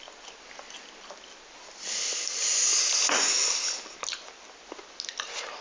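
A person's breath and mouth sounds while eating hot chili peppers: a hissing breath about two seconds in that lasts about two seconds, with a sharp mouth click in the middle, then small clicks of chewing. The hissing breath is a reaction to the chili's burn.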